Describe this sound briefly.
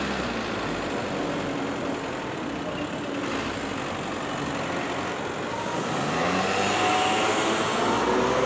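Articulated electric tram passing close by on street track, wheels running on the rails amid road traffic.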